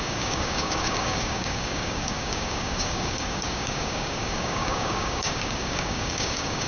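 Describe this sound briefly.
LEGO plastic pieces being handled and snapped together: sparse, sharp clicks over quiet room tone.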